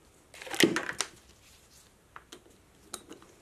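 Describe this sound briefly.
Metal plates and hand tools knocking and clinking as they are handled and set down on a workbench, in scattered single knocks.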